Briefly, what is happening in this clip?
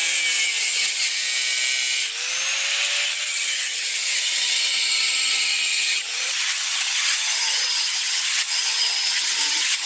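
Angle grinder with a thin cut-off disc cutting through a rusty steel saw blade: a steady, hissing metal grind over the motor's whine, which wavers in pitch as the disc is worked along the cut.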